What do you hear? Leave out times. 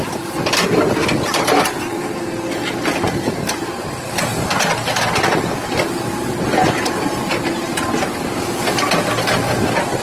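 Hitachi ZX120 excavator's diesel engine running steadily under hydraulic load while its bucket scrapes and breaks up concrete slab and rubble, with repeated irregular knocks and crunches of concrete chunks.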